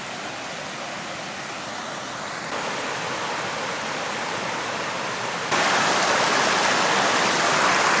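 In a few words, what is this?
waterfall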